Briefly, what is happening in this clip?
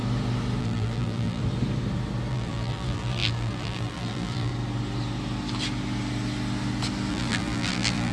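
1984 Mazda RX-7's rotary engine idling steadily.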